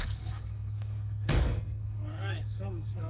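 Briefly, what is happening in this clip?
Datsun 1200's A12 four-cylinder engine running with a loose fan belt.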